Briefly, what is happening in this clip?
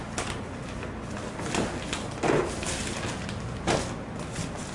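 Handling noise from newspapers and small objects being moved on a table: a few separate knocks and clunks.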